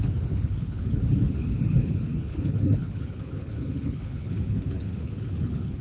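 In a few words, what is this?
thunder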